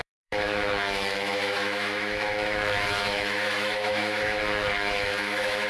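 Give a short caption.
Stunt motorcycle engine running at steady high revs as it circles the wooden wall of a well-of-death drum, its pitch wavering slightly, with two short breaks in the sound.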